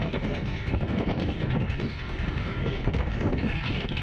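Street traffic noise, a steady loud rumble with motorbikes passing.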